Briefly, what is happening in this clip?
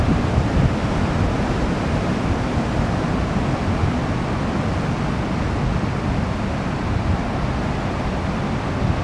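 Ocean surf at a king tide washing steadily over the beach and around rocks, with wind buffeting the microphone.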